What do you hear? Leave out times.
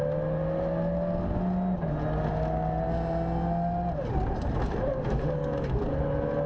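Rally car engine at full throttle heard from inside the cabin, its pitch climbing and stepping through upshifts.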